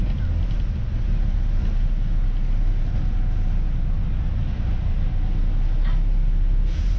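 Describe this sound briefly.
Bus running along a street, heard from its upper deck: a steady low engine and road rumble.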